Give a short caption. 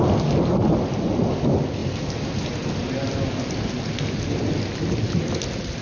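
Heavy rain falling.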